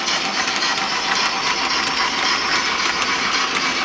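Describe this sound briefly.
Model goods train of vans running steadily along the track: a continuous rolling rattle with many small clicks from the wagon wheels on the rails and joints.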